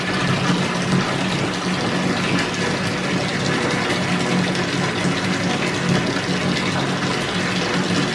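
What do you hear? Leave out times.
Bath tap turned on and running steadily, its stream pouring into water already in the tub and raising foam.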